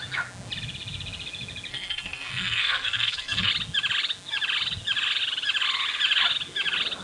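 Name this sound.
bird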